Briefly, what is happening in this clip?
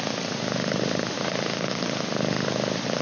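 Mother cat purring steadily and softly while her newborn kittens nurse, with a few faint clicks above the purr.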